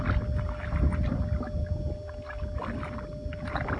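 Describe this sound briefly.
Bare feet and hands sloshing and splashing through shallow muddy water, an irregular run of wet squelches and splashes from wading and groping in the mud.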